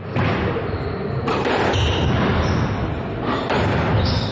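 Squash rally: the ball cracks off the rackets and the court walls several times, sharp echoing impacts roughly one to two seconds apart.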